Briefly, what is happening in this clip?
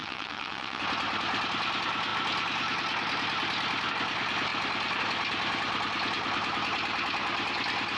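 Engine powering a water-well wash-boring rig and its mud pump, running steadily with a fast, even beat while the pump circulates water through the borehole.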